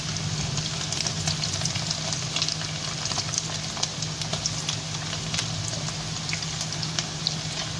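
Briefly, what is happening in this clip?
Thin slices of boiled, pounded beef deep-frying in hot oil in a wok: a steady sizzle with many small crackles and pops.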